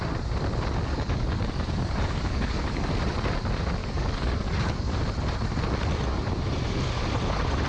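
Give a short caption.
Onboard sound of a Sodi RT8 rental kart at racing speed: steady wind buffeting on the microphone over the kart's engine running under load.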